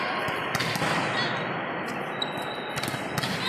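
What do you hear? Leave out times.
Volleyballs being spiked and slapping onto the wooden hall floor in a string of sharp knocks over the general din of a busy sports hall.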